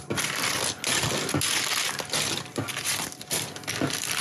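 Plastic bags of small plastic building blocks crinkling and rustling as they are handled and torn open, with many small clicks of the blocks shifting inside.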